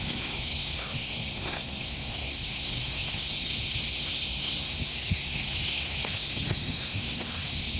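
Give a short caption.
Steady high hiss with scattered light crinkles and taps from plastic wrap being handled.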